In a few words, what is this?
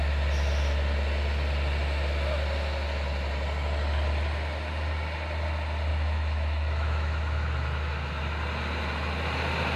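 truck engine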